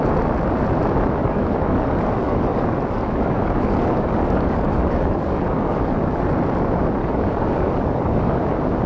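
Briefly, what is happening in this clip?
Wind rushing over the onboard camera microphone of an FPV RC plane gliding with its motor off: a steady rushing noise with no motor whine.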